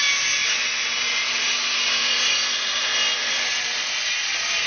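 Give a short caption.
Handheld circular saw cutting through a sheet of plywood, a steady high-pitched blade-through-wood noise.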